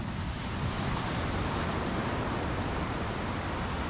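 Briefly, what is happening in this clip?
Sea waves breaking and washing up on a sand beach, with wind on the microphone.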